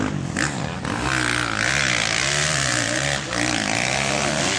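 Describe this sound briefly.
450cc four-stroke motocross bikes racing on the track, engines revving up and down as the riders work the throttle, more than one engine heard at once at times.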